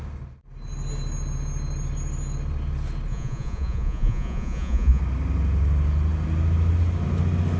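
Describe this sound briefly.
Dennis Trident double-decker bus engine heard from inside the saloon, running steadily under way.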